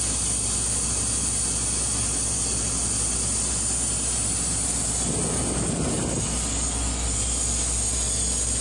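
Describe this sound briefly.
Heavy site machinery running steadily.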